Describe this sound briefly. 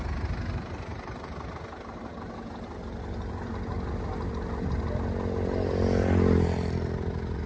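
Belarus tractor diesel engines running under load as one tractor, chained to another, tows a loaded cassava wagon up out of muddy ruts.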